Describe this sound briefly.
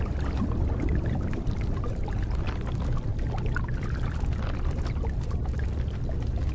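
Steady, unbroken water noise like rain or pouring water, heaviest in the low range: the masking track of a subliminal audio.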